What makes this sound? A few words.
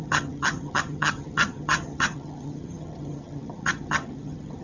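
pastel pencil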